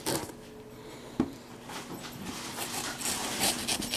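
A key slitting and ripping the packing tape on a cardboard box, in short scraping, tearing bursts against the cardboard, with a sharp knock about one and a half seconds in.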